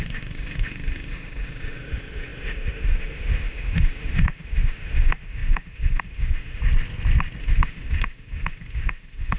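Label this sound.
camera handling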